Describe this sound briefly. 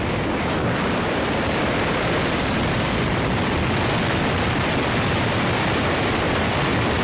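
Loud, steady rush of wind buffeting the camera microphone during a skydive, a dense hiss with no pitch or rhythm.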